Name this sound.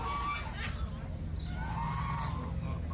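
goose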